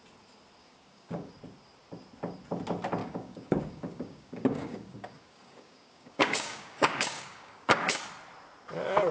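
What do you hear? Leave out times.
Wooden soffit boards knocked and tapped into place overhead.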